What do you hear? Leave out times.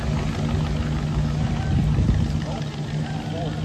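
Customized 1941 Ford's V8 engine running with a steady low rumble as the car idles and pulls away slowly.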